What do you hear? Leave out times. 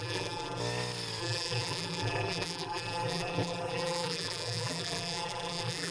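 Two-stroke brush cutter engine running at high speed while cutting grass and weeds, its pitch repeatedly dipping and rising as the cutting head meets the growth.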